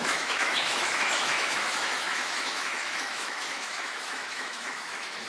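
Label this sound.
applause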